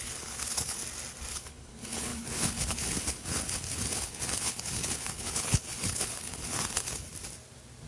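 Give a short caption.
Close-miked rustling and crinkling as a Beanie Baby plush toy and its tag are turned over in the hand, in many small irregular scrapes and clicks.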